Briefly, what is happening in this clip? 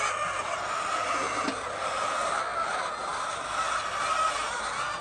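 A flock of hens clucking and calling over one another in a steady, unbroken chorus.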